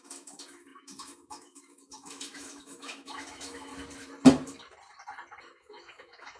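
Kitchen tap running into a dish of flour with a steady hum and splashing, which stops about four and a half seconds in at one loud knock. After that, faint handling sounds of hands working the wet dough in the dish.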